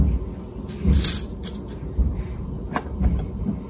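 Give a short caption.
Roasted coffee beans pouring from a stainless steel bowl into a coffee grinder's plastic hopper.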